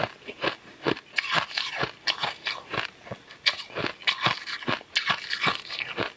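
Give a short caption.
Close-miked crunching bites and chewing of a hard, sugar-coated purple sweet slab. Rapid crackling snaps come one after another as the crust breaks in the mouth.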